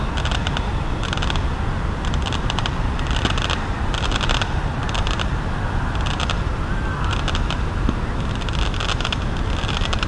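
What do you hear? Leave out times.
Distant firework cake firing.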